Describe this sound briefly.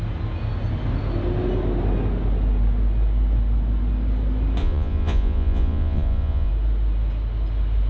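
V/Line N class diesel locomotive running light at low speed, its EMD two-stroke diesel engine giving a steady low drone.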